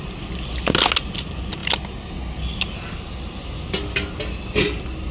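Kitchenware being handled: scattered knocks and clinks, a loud cluster about half a second in, then several lighter taps, over a low steady hum.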